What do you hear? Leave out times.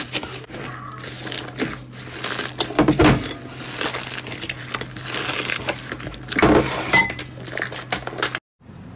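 Fluffy slime being pressed, squeezed and stretched by hand, giving irregular sticky crackling and popping as air pockets burst. A faint steady hum runs underneath.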